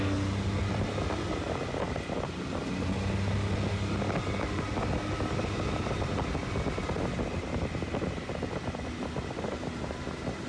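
Can-Am Maverick side-by-side's engine running under way on a bumpy dirt trail, its note swelling twice with the throttle, with frequent rattles and knocks from the machine over the ruts and wind on the microphone.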